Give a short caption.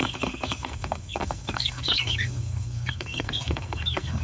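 Young H&N Dominant CZ chickens pecking feed from plastic feeder trays: a dense patter of quick beak clicks, with soft clucks and chirps now and then.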